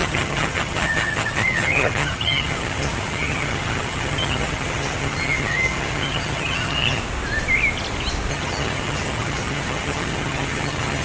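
Woodland background on a trail camera's microphone: a steady low noise with scattered short bird chirps and calls, and a faint fast ticking that stops about one and a half seconds in.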